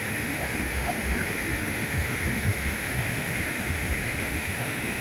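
Steady rushing hiss of water falling down a stepped cascade fountain, with a low rumble underneath.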